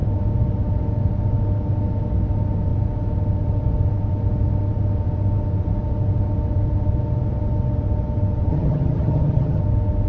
Quai Saint-Pierre, Toulouse, France - hydroelectric power station
The EDF Bazacle Complex, hydroelectric power station
7
turbines
Still in use
3000
KW
of installed power capacity
Captation : ZOOMH6 + Microphone AKG C411